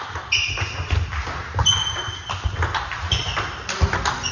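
Table tennis rally: the plastic ball clicking sharply off the bats and the table, several hits ringing briefly, about one stroke every second and a half, with fainter knocks from other tables in the hall.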